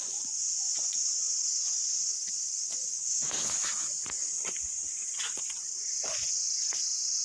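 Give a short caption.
A steady high-pitched insect chorus over the whole stretch.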